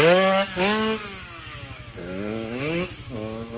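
Kawasaki KX85 two-stroke dirt bike accelerating away, its engine note rising in several climbing sweeps as it revs up through the gears. It is loudest as it passes at the start and grows fainter as it rides off.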